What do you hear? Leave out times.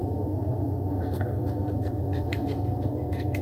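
Small scissors snipping and scratching through leathery ball python eggshell in short, irregular snips, over a steady low hum.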